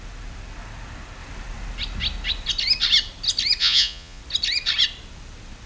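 Barn swallow at its nest giving a rapid series of sharp chirps for about two seconds, then a short second burst: alarm calls at a person close to the nest.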